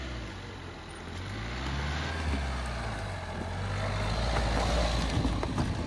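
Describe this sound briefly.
Dacia Duster 4x4 engine working over rough ground, its pitch rising and falling with the throttle, with tyres crunching over loose stones.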